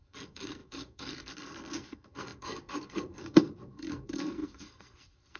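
Razor blade scraping and cutting around the edge of a foam speaker baffle, in a run of short rubbing strokes, with one sharp click nearly three and a half seconds in that is the loudest sound.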